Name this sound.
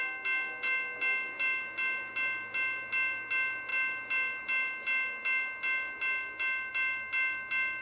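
crossing bell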